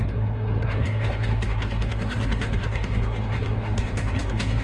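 A whisk scraping and clicking against the inside of a cooking pot as raw eggs are beaten to break up the yolks. It starts about a second in and quickens toward the end, over a steady low hum.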